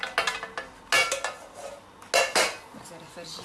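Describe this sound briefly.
A kitchen utensil clattering and knocking against a pizza pan: a run of clinks and scrapes.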